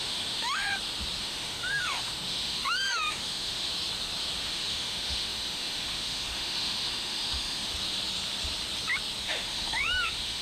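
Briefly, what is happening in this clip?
Newborn kittens mewing: many short, high-pitched mews scattered at irregular intervals.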